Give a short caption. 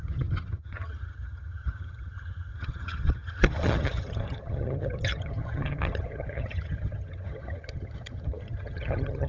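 River water sloshing and gurgling around a camera carried at and below the surface, heard muffled underwater, with a heavy low rumble and scattered small knocks and splashes.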